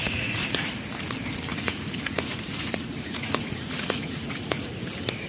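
Footsteps on a dirt road at a steady walking pace, about two steps a second, over a steady high-pitched drone of insects.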